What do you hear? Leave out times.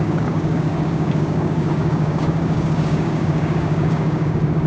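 A steady rushing noise with a constant low hum under it, unchanging throughout.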